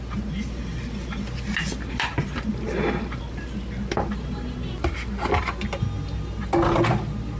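Ceramic dish and plastic container being handled on a kitchen countertop: a few sharp clinks and knocks, the loudest near the end, over a steady low hum.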